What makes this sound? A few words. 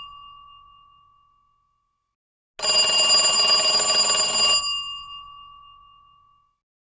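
telephone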